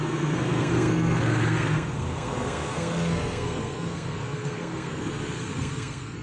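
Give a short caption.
A motor vehicle passing by.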